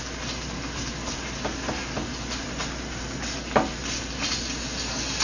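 Pork belly sizzling faintly on a griddle while it is turned with tongs, with a few light clicks and scrapes of the tongs on the pan, the sharpest a little under three and a half seconds in.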